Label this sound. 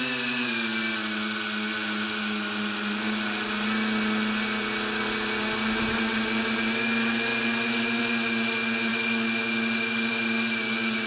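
drone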